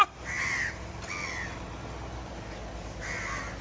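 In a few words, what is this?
crow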